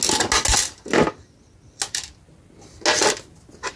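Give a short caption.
Handling noise from a card model box with a clear plastic window as it is turned over in the hand: a few short scrapes and crinkles.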